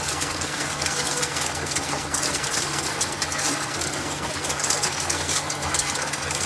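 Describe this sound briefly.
Tube ice harvesting: clear ice cylinders clattering out of the outlet chute onto an ice pile in a stainless steel hopper. Under it runs the steady hum of the 5-ton-per-day tube ice machine.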